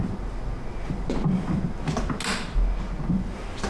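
Click-type torque wrench being pulled to tighten a D16T duralumin stud in a vise to 9 kgf·m: a few short faint clicks from the wrench and fitting, with one sharper click about two and a half seconds in, over a low hum.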